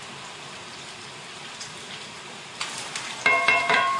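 Potatoes and bacon sizzling steadily in a cast-iron frying pan. About two and a half seconds in they are stirred and turned, and metal tongs clink against the pan a few times with a short metallic ring.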